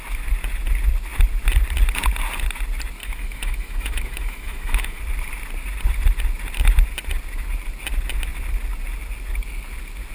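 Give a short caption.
Mountain bike rolling over a rocky dirt singletrack, its frame and parts rattling and knocking on the bumps, under a steady rumble of wind buffeting the action-camera microphone.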